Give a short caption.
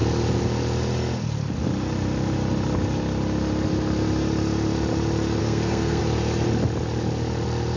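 Engine and road noise from a moving road vehicle, the engine's pitch slowly rising and falling with speed, with other traffic going by.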